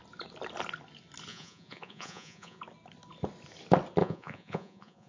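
Blue plastic squeeze bottle being squeezed hard upside down over a glass: irregular crackles and sputters of flexing plastic and spurting air. A few sharp knocks come about three and a half to four seconds in, the loudest near four seconds.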